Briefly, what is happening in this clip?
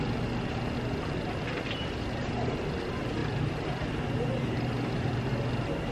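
A steady low mechanical hum, like a running engine, under a faint background haze.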